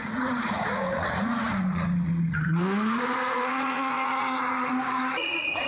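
Rally car engines revving hard through a corner, with tyres skidding. The engine note sags, then climbs steeply about two and a half seconds in as a car accelerates away.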